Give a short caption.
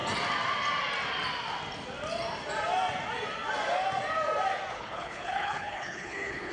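Basketball being dribbled on a hardwood gym floor.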